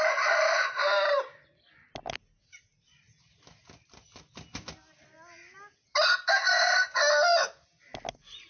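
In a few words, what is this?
rooster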